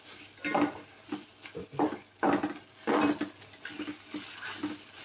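A wooden spatula stirring and scraping chicken pieces in curry paste around a nonstick pot, in several irregular strokes.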